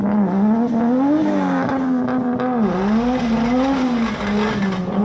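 Sedan's engine held at high revs while the car drifts on a wet track, its pitch dipping and rising again and again with the throttle.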